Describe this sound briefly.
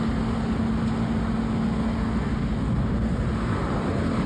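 Fire engine's diesel engine running steadily with a constant drone.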